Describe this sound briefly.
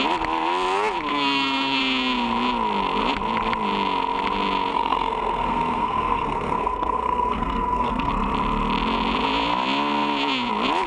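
Motocross dirt bike engine heard up close, its revs rising and falling over and over as the throttle is opened and closed through the track's straights and turns.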